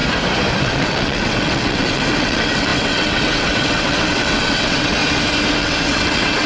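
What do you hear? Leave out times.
Empty steel coal hopper cars of a freight train rolling past at a steady speed: continuous rumble and clatter of the wheels on the rails, with steady high-pitched ringing from the wheels.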